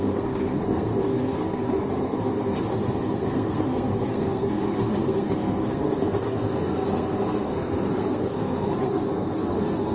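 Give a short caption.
Handheld gas torch burning with a steady hiss as its flame heats silver scrap in a crucible to melt it.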